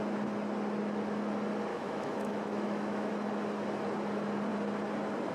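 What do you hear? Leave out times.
Wind on the microphone.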